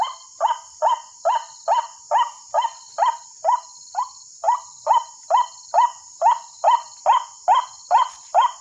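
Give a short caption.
White-breasted waterhen calls played over a small horn loudspeaker as a lure.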